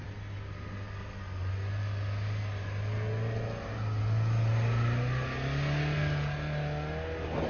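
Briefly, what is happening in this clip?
Off-road 4x4's engine revving.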